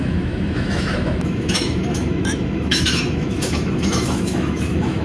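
Lager poured from a Kirin beer bottle into a stemmed glass: a run of short splashing, fizzing pulses with a few glassy clinks, over a steady low rumble.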